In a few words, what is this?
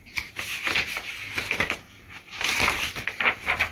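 book pages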